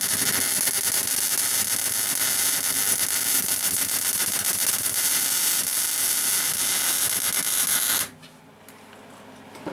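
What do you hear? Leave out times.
MIG welder arc burning on steel tube.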